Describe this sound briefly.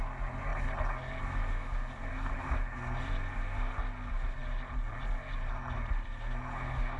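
2019 Yamaha EX WaveRunner's three-cylinder four-stroke engine running steadily under way, with water spray rushing along the hull.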